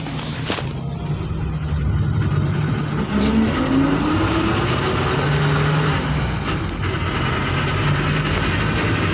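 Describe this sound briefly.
Street traffic noise.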